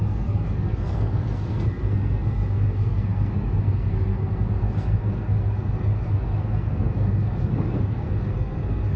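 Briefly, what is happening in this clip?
Cabin running noise of a Tohoku Shinkansen Tsubasa train: a steady low hum and rumble from the running gear, easing slightly as the train slows into the station.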